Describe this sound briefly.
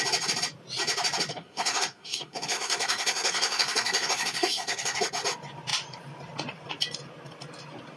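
Backsaw sawing into a hardwood plane body with steady back-and-forth strokes and a few short pauses.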